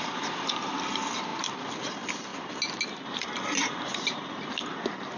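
Metal forks clinking and scraping against a pan and a glass bowl during eating, a scatter of short, light clicks at irregular intervals.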